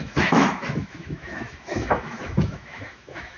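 A few scattered thumps and knocks from children playing dodgeball in a room, the loudest about half a second in.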